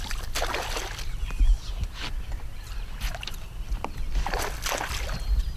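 Water sloshing against a fishing boat's hull, with an uneven low rumble of wind on the microphone and a few brief rushes of noise.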